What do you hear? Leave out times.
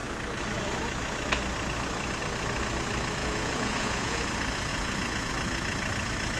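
Police helicopter flying overhead, a steady loud rotor and engine sound.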